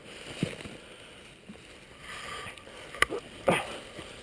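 Dry leaves rustling and crunching and gear knocking as an airsoft player shifts position on the forest floor, with sharp knocks about half a second in and twice more a little past the three-second mark.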